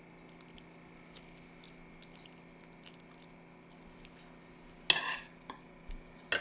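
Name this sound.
utensils on plate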